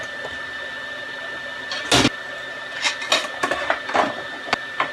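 Hard plastic 3D-printer parts being handled and fitted together: one louder knock about two seconds in, then a scatter of lighter clicks and taps. A faint steady high tone runs underneath.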